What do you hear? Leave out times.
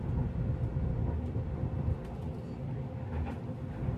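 Cabin running noise of a Busan–Gimhae Light Rail train cruising: a steady low rumble with a faint constant hum.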